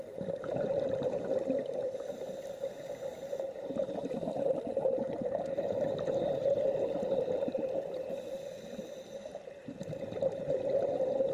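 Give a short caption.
Scuba regulator exhaust bubbles bubbling and gurgling underwater.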